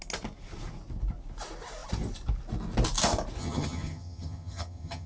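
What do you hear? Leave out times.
Cardboard trading-card boxes being handled on a table: a hobby box lid lifted off and a small white inner card box slid out, set down and opened. This gives irregular taps, thuds and scrapes of cardboard.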